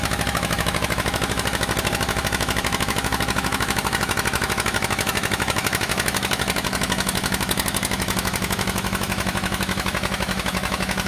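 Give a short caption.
John Deere two-cylinder tractor engine running steadily under load as it pulls a sled down a dirt pulling track.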